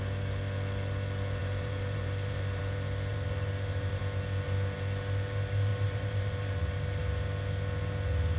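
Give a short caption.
Old vacuum cleaner motor, run through a variable transformer, driving air up a tapered tube and giving a steady deep hum.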